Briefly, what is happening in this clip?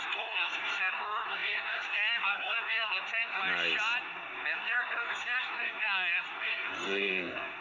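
Televised American football broadcast heard through a TV speaker: commentators talking over a steady roar of stadium crowd noise.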